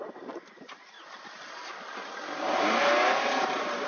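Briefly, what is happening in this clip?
A vehicle's engine revving and driving, with rough road and wind noise.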